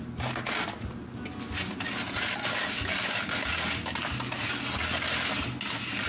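Metal tongs rolling fried corn dogs through granulated sugar on a metal sheet pan: gritty scraping of sugar against the tray, with repeated clicks of the tongs on the pan.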